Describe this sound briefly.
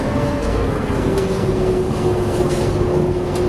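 SeaBus passenger ferry's engines running with a steady drone.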